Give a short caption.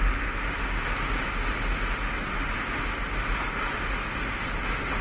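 Wind rushing over a motorcycle-mounted camera's microphone, with the Honda CBF500's parallel-twin engine and road noise running underneath as the bike rides along.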